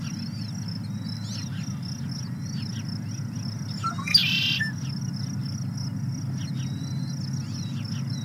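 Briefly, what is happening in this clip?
Unidentified birds calling.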